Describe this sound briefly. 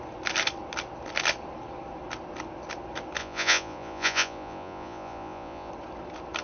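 Plastic 3x3 speed cube being turned fast by hand: rapid clicking of the layers in quick flurries.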